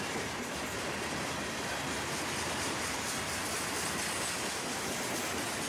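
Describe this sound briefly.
Freight train of covered hoppers and tank cars rolling past at close range: a steady, loud noise of steel wheels on rail.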